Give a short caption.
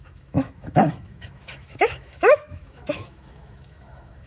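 Dogs barking and yipping in short, sharp, separate barks, each quickly dropping in pitch.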